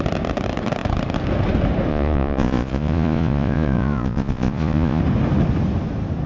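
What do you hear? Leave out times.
Aerial fireworks display: a dense, continuous crackle of bursting shells over a low rumble.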